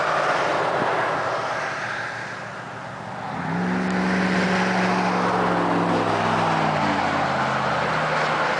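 Rushing, gusting noise like wind on the microphone, with a low engine drone coming in about four seconds in and dying away near the end.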